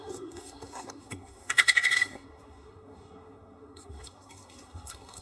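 Almond milk poured from a carton into a stainless steel milk-frother jug, one short pour about one and a half seconds in.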